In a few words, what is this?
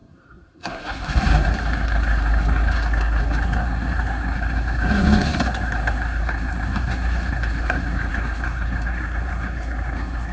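engine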